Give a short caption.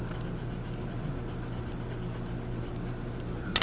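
Coloured pencil scratching lightly on paper in quick small strokes.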